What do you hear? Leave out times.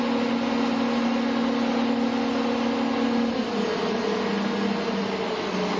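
Engine of a grouting rig running steadily under load as it pumps cement slurry through a hose.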